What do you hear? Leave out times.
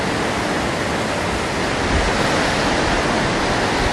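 Rough sea surf breaking over a rocky shore: a continuous rush of crashing, seething waves.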